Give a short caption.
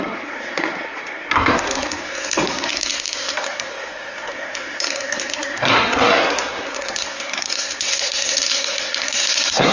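Stainless steel pipe being handled on a pipe seaming machine.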